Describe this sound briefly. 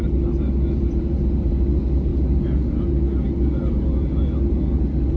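Inside the cabin of a Boeing 737-700 taxiing after landing: the steady low rumble of its CFM56 engines at idle, with a constant hum over it.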